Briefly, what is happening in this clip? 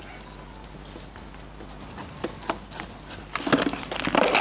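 A cane corso chewing a clear plastic bottle, the plastic crinkling and crackling in its jaws.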